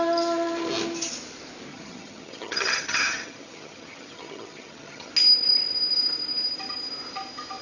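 A voice holds a sung note that stops about a second in. A short rustle follows, then a single high metallic ring sounds about five seconds in and rings out for a second or more.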